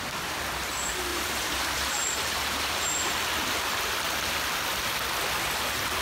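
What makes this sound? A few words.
stream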